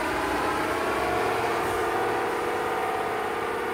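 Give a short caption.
Pickup truck engine running steadily on a chassis dynamometer.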